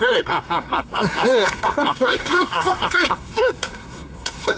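Hearty, breathless laughter from a man, a fast run of 'ha-ha' bursts that dies down about three and a half seconds in, followed by a few sharp hand claps.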